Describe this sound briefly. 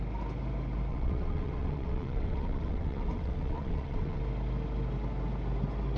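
Tractor engine idling steadily.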